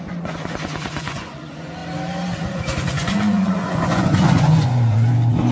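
Rally car engine coming closer at speed and growing steadily louder. Its note climbs, falls about four and a half seconds in as it slows, then climbs again as it pulls away under power.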